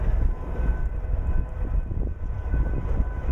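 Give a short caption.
Union Pacific doublestack freight train rolling past at a distance: a steady low rumble of container cars on the rails.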